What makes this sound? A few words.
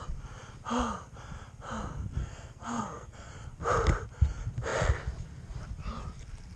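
breathing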